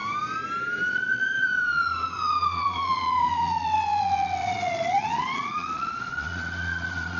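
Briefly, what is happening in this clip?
Fire engines' sirens wailing, sweeping slowly up and down in pitch.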